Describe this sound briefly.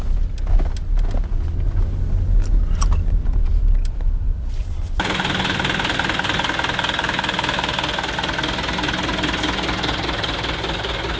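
Truck engine running.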